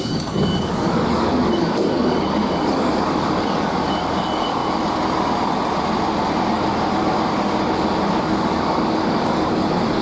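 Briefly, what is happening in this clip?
GWR Class 165 diesel multiple unit's passenger door opening.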